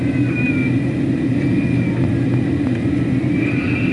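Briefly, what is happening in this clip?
Steady in-flight cabin noise of a Boeing 737-800: the drone of its CFM56 turbofan engines and the rush of air past the fuselage, heard from inside the cabin, with a thin steady high tone over the low roar.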